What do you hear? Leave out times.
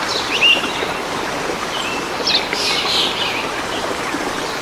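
Steady rush of flowing stream water.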